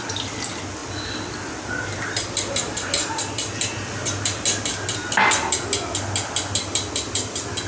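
Metal fork beating egg and milk in a ceramic bowl, clinking against the bowl in a quick even rhythm of about four or five strikes a second from about one and a half seconds in, with one louder knock about halfway through.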